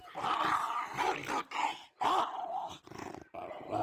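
An agitated, aggressive dog growling in a run of loud bursts with short breaks between them.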